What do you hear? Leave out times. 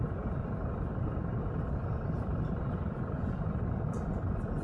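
Steady low background noise, even and unbroken.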